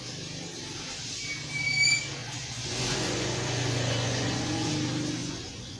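A low motor sound that swells from about two and a half seconds in and fades before the end, over a steady low hum, with a short high squeak about one and a half seconds in.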